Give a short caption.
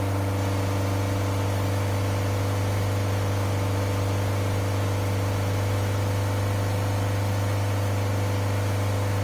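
BMW 318ti four-cylinder engine running at a steady raised speed, its note unchanging. The upstream oxygen sensor is out, so exhaust escapes from the open sensor port ahead of the catalytic converter, which makes the engine sound louder.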